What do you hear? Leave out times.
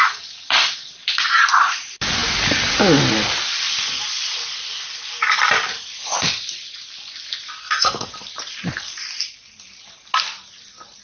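Metal ladle scraping and clinking against a kadai and a stainless steel bowl as cooked green jackfruit curry is scooped out, in many short scrapes and knocks.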